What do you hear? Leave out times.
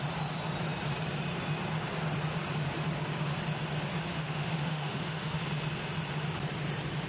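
The F-5E Tiger II's twin General Electric J85 turbojets running steadily at low ground power, a constant roar with a high whine over it.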